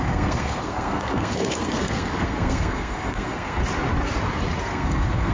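Wind buffeting a moving phone microphone, a steady rumbling rush, mixed with bicycle tyres rolling along a paved path.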